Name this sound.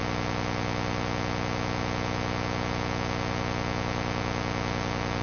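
mains hum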